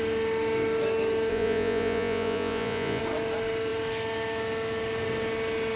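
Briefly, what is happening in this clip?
Cardboard baler's electric motor and hydraulic pump running with a steady, loud hum.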